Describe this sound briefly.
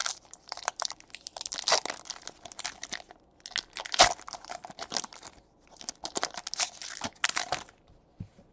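Trading-card pack wrappers and boxes being torn open and crinkled by hand, in repeated short bursts of tearing and rustling with a few sharp knocks on the table between them.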